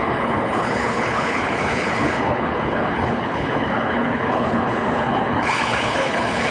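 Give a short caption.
Shinkansen bullet train rolling slowly in along the platform: a steady rumble and rail noise with a low hum and thin whining tones, slowly getting louder.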